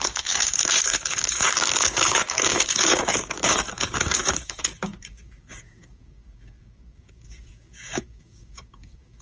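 A foil wrapper on a baseball card pack is torn open and crinkled for about five seconds. After that there is only faint handling of the cards and a single light tap.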